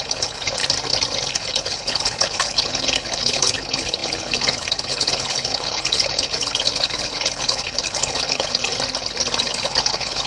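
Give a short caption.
Two thin streams of water pouring steadily onto a water surface, splashing and trickling without a break.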